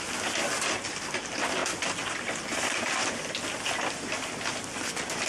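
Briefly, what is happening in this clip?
Several puppies eating dry kibble from a plate.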